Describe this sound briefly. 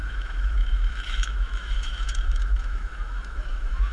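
Low rumble of wind and movement on a head-mounted action camera, over a steady high-pitched hum, with a few sharp metal clicks of climbing carabiners on a steel safety cable.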